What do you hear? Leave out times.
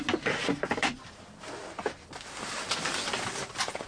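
Clattering and clinking of things being rummaged through and handled, a quick run of sharp knocks and clicks with some rustling of a bag.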